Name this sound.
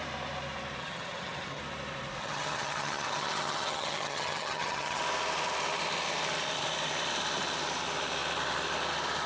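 car engine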